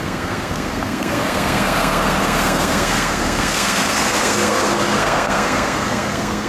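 Kawasaki Z1's air-cooled inline-four idling through a BEET exhaust, a steady low hum. A broad rushing noise swells about three seconds in and fades toward the end.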